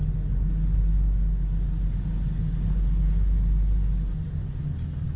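Class C motorhome's engine and road rumble heard from inside the cab as it drives. The rumble is low and steady, and its deepest part drops away about four seconds in.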